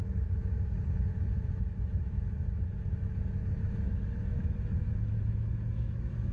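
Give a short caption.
BMW R1200GS flat-twin boxer engine running under way, its note rising and falling gradually with the throttle, over steady wind and road noise.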